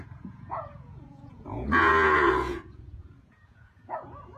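A young cow moos once: a loud, low call about one and a half seconds in, lasting about a second.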